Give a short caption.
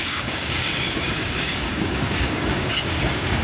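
Freight train of covered hopper cars rolling past with a steady rumble of wheels on rail. High-pitched wheel squeal comes and goes, with scattered sharp clicks.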